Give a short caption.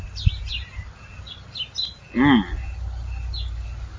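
Small birds chirping now and then over a low rumble of wind on the microphone.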